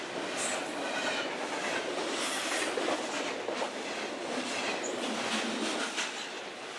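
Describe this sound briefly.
A CSX double-stack container freight train rolling past close by: a steady loud rumble of the cars with a quick run of wheel clicks over the rail joints, and brief high wheel squeals now and then.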